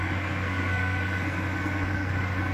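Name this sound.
piling rig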